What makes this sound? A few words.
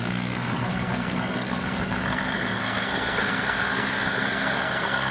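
dump truck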